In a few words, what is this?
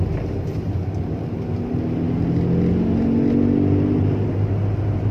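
car engine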